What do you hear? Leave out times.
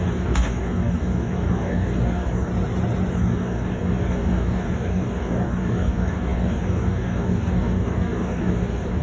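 Steady low hum and even rushing noise of running commercial kitchen equipment beside a hot griddle. A few sharp clicks or knocks break in.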